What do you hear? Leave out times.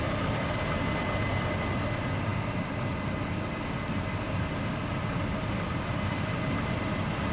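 Case IH 9250 combine harvester running steadily as it harvests rice: a heavy diesel engine rumble with a steady high whine over it.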